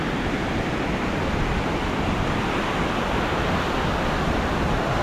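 Steady wash of sea waves breaking on a beach, with wind buffeting the microphone.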